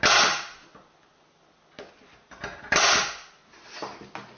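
Spring-loaded automatic centre punch fired twice against an aluminium sheet, two sharp snaps about two and a half seconds apart, marking hole centres for drilling. Lighter clicks and taps of the tool being handled come in between.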